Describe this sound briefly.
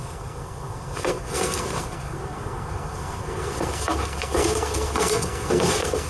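Irregular footsteps on the littered floor of a narrow brick tunnel.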